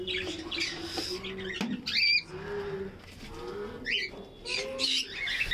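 Caged cockatiels calling: repeated short, high squawking calls, loudest about one and a half seconds in and again near the end, over a lower cooing from other aviary birds.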